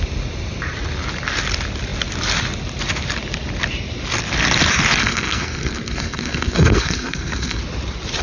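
Dry leaf litter rustling and crinkling in irregular spells, with one sharp thump about six and a half seconds in, the loudest sound.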